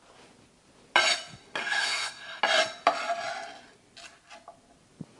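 Kitchen knife scraping chopped onion across a wooden cutting board: three or four rough scraping strokes, followed by a few light taps near the end.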